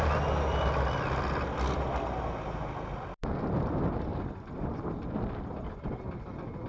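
Zetor tractor diesel engine running loud and steady. The sound cuts out for an instant about three seconds in, and after that the engine is quieter and rougher.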